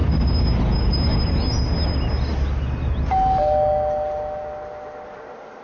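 Two-tone doorbell chime, ding-dong, about two and a half seconds in: a higher note then a lower one, ringing out and fading over about two seconds. Before it, a steady low rumble with faint high chirps.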